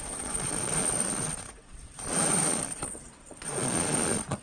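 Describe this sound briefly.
A headsail line is hauled in by hand and runs rasping and whirring through the deck hardware as the headsail unrolls. There is one long pull.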